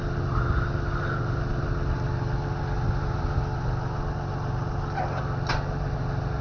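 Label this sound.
truck engine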